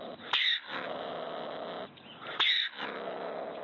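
Ring-tailed cat calling: long harsh calls broken twice by a sharp yelp, about half a second in and about two and a half seconds in.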